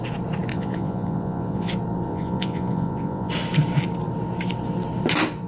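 Small scissors snipping open leathery ball python eggs while the eggs are handled: scattered faint snips and rustles over a steady hum, with a short rustle about three seconds in and a louder one about five seconds in.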